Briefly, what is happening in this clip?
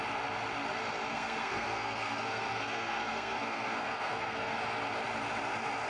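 ATR 42-500's two Pratt & Whitney PW127 turboprop engines running steadily at low taxi power as the aircraft rolls slowly along the runway: an even propeller hum under a turbine hiss, with no change in power.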